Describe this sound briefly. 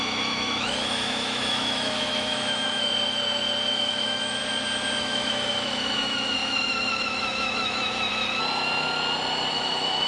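Power drill boring pin holes for 1-inch wooden dowels into a log handrail post. The motor whine drops and climbs in pitch several times as the bit bites and frees, over the steady hum of a portable generator. A few knocks come first.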